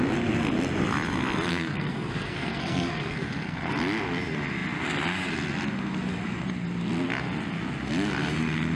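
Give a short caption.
Motocross dirt bikes' engines revving up and down as they race around the track, the pitch rising and falling with each gear change and throttle.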